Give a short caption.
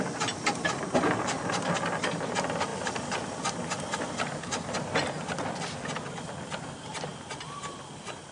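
Small miniature-railway steam locomotive hissing steam.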